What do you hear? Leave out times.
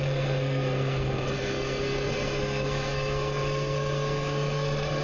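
Kawasaki Z900RS inline-four on its stock exhaust, running at cruising speed.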